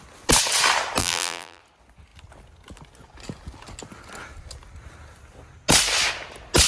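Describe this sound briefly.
Rifle shots fired in pairs.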